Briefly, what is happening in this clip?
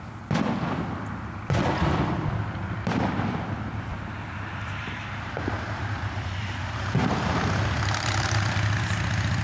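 Aerial fireworks shells bursting.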